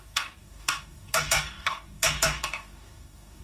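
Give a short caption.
Silicone spatula knocking and scraping against a small nonstick pan as a hot garlic-and-spice tempering is tipped into a saucepan of cooked mango.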